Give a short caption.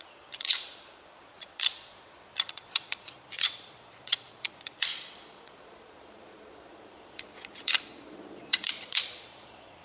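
A pair of deer antlers rattled together, hunter's antler rattling that imitates two bucks sparring. It makes a long run of sharp, irregular clacks, often two or three close together.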